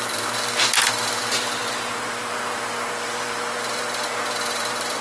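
Steady electrical mains hum under faint room noise, with one short sharp click about a second in as the cap comes off a small plastic tube of body-filler hardener.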